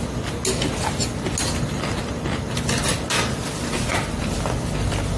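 Metal spoon and chopsticks clicking and scraping against a plastic takeout tray and being set down on a table: a handful of short sharp clicks, the loudest about three seconds in.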